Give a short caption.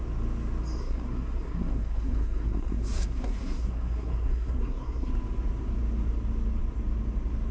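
A car driving along a dirt track, heard from inside the cabin: a steady low rumble of engine and tyres.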